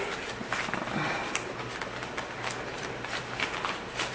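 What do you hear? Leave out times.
Paper banknotes being gathered and shuffled together by hand: faint, scattered rustles and light flicks of paper.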